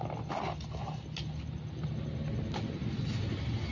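Packaging being handled as a tripod is taken out of its cardboard box and plastic bag: short crinkles and rustles, with a sharp click about one and a half seconds in. A steady low hum runs underneath.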